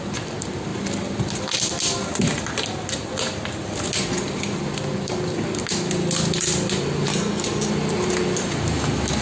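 Clear plastic bags around ink refill bottles crinkling and crackling as they are handled, in irregular sharp crackles that start about one and a half seconds in.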